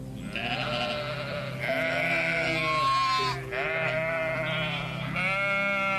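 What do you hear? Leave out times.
A flock of sheep bleating: about five long, wavering bleats, one after another with short gaps.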